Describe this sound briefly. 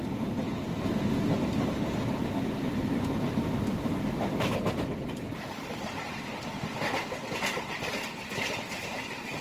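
Mumbai local electric train running along the track, a steady rumble with wheels clacking over rail joints and points at irregular intervals.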